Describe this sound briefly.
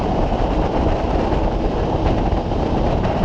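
Honda CB600F Hornet's inline-four engine running steadily at a highway cruise of about 85–90 km/h, mixed with constant wind and road rush at riding speed.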